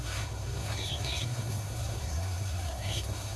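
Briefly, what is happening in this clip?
A spatula stirring and scraping setting eggs around a nonstick wok, with light scrapes and taps.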